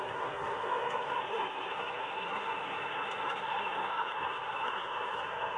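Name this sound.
model train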